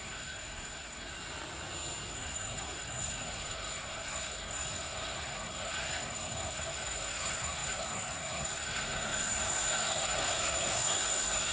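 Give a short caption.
Large scale radio-controlled Swiss Lama helicopter in flight, its onboard turbine sound module giving a steady high turbine whine over the noise of the rotor.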